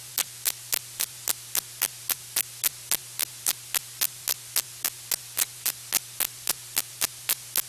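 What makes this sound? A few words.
tape noise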